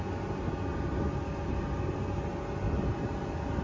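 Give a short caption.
Twin Suzuki outboard engines running steadily at high cruise, near 5,800 rpm, on a boat under way: an even drone with a few held tones above it.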